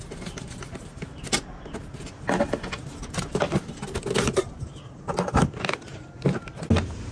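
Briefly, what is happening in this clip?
Irregular metallic clicks, clinks and knocks from a rusty, dirt-caked computer power supply being taken apart by hand: its sheet-metal case and parts are handled and cut with snips, with a few duller thumps along the way.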